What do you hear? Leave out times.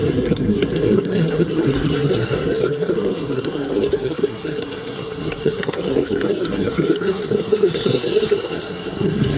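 Scuba diver breathing through a regulator underwater.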